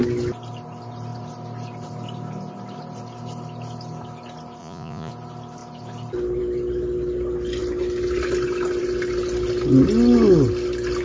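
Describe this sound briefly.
Water trickling from a reservoir barrel's spigot into a plastic jug, over a steady hum.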